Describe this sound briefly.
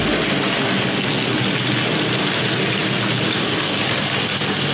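Model railway trains running on the layout: a steady rolling rattle of wheels on track with a low motor hum, broken by four sharp clicks.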